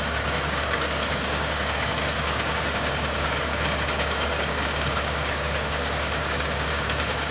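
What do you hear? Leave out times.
John Deere tractor's diesel engine running steadily while its front-mounted Vasundhra Super Reaper cuts standing paddy, with the cutter bar rattling continuously.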